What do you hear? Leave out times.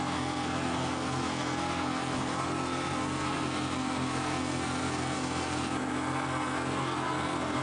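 Boat motor running at a steady cruising speed while the boat moves through the water, a constant even drone.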